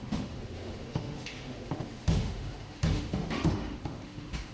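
Butcher's cleaver chopping goat meat on a wooden log chopping block: about nine sharp, irregular chops, the loudest about halfway through.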